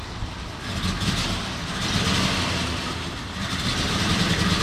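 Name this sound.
car engine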